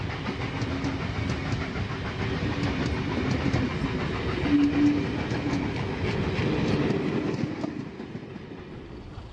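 Vintage passenger carriages rolling past at close range, their wheels clicking over rail joints in a steady run, with a low whining tone underneath. The sound fades away about seven and a half seconds in as the train draws off.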